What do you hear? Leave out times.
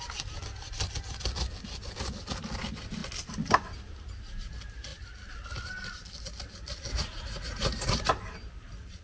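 Knife sawing and scraping through fruit, in irregular strokes, with a few sharp knocks.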